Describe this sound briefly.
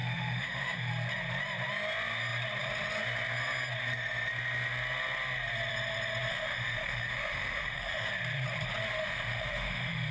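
Autocross race car engine heard close up from an onboard camera during a race heat, loud and continuous, its pitch rising and falling again and again as the driver revs up and lifts off.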